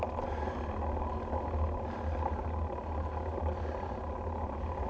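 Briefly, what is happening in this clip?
Bicycle rolling along a paved trail: steady wind noise on the handlebar camera's microphone with the hum of the tyres on the pavement. A few sharp knocks come as the wheels go over bumps and cracks in the path.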